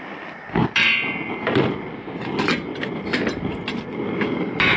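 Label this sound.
lighter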